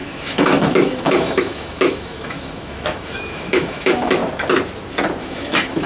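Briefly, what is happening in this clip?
Scattered light clicks and knocks of children handling clipboards, pencils and plastic ball-pit balls.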